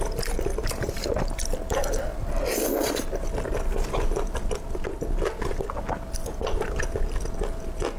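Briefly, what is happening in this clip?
Close-miked chewing of thick rice noodles in chilli sauce, a steady run of small wet clicks, broken several times by louder slurps as noodles are sucked into the mouth.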